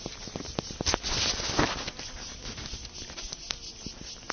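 Irregular light clicks and scratchy rustling of handling among dry leaves and stones, over a steady high-pitched drone of insects.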